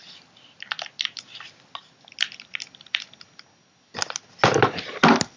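A plastic hard case being handled and shut: scattered light plastic clicks and rattles, then a cluster of loud clacks and knocks near the end as the lid comes down.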